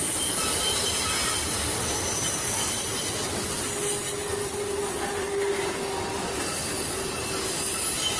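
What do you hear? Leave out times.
Freight train of tank cars, covered hoppers and boxcars rolling past close by: a steady loud noise of wheels on the rails, with a thin high wheel squeal coming and going.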